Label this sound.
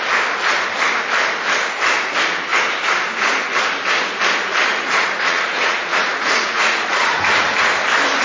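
audience applause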